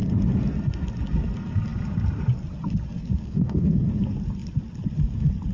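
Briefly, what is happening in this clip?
Muffled water noise picked up by a camera held underwater: a low churning rumble with irregular knocks and crackles, from water moving and splashing against the camera.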